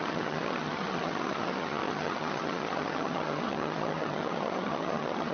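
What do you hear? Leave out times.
The Vartry River rushing over rocks.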